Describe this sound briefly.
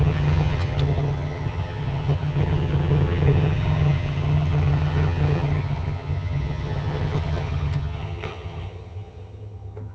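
Honda Transalp 750's parallel-twin engine running at low speed, its pitch stepping down and up several times with throttle and gear changes.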